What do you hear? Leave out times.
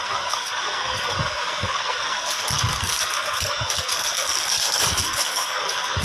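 Handling noise as small jewellery items and their pouches are moved about.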